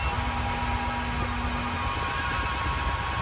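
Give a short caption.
Road and wind noise inside a car at highway speed.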